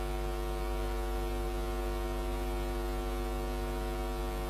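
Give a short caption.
Steady electrical hum, a low drone with a buzzy edge that holds constant with no other sound.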